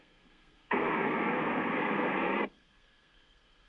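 Amateur radio receiver with its squelch opened, letting through a burst of steady static hiss that starts about a second in, lasts just under two seconds and cuts off suddenly. It is heard through the phone line that links the radio to the call.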